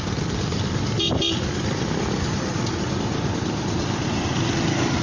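A vehicle horn sounds two short toots about a second in, over the steady engine and road noise of a motorcycle being ridden.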